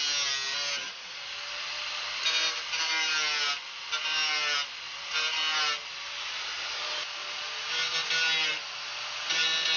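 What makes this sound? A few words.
angle grinder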